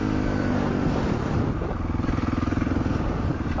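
Dirt bike engine with its revs falling over the first second or so as the throttle is rolled off, then running steadily at low revs.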